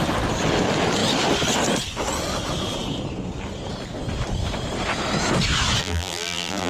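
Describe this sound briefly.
An Arrma Kraton EXB 1/8-scale RC monster truck driving fast over gravel: the electric motor whines up and down with the throttle over the crunch and spray of its tyres on loose stone.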